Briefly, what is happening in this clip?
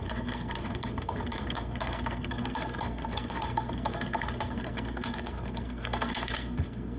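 Rapid, irregular light clicking and ticking of small metal parts as thumb screws are turned by hand at the base of an Aerus Air Scrubber's aluminium UV cell.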